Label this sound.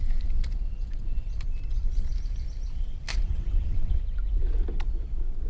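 wind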